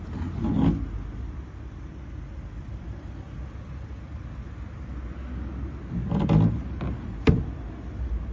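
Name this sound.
car bonnet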